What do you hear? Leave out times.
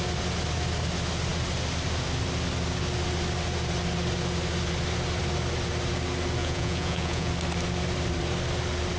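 A steady, low mechanical hum of an engine running at idle.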